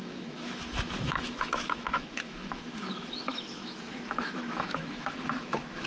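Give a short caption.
A small knife clicking and scraping against the wooden walls of a stingless-bee honey super as the comb is cut free along its edges: irregular sharp ticks in several quick clusters. A faint steady hum runs underneath.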